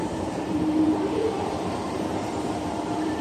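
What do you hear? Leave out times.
Escalator machinery running: a steady mechanical rumble with a faint hum and whine.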